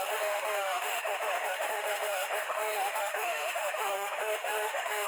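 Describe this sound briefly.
Chainsaw engine running and revving up and down in quick succession, heard sped up by the time-lapse, its pitch wavering constantly.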